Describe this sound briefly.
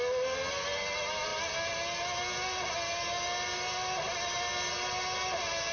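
McLaren Formula One car's Honda V12 engine heard from on board at full throttle. Its pitch climbs steadily.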